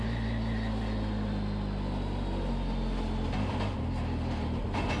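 Naturally aspirated race truck engine running at steady low revs, heard from inside the cab, its pitch dropping slightly about halfway through.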